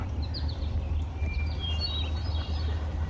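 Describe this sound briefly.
Songbirds in the forest chirping and singing, faint, many short scattered calls from several birds.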